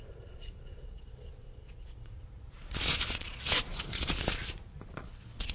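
Poker chips clattering on a tabletop in a run of quick bursts about two and a half seconds in, with a few more clicks near the end.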